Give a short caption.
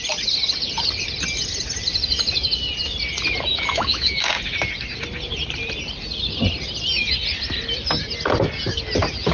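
Small birds singing and chirping steadily in the background, faint, with a handful of brief louder noises breaking in.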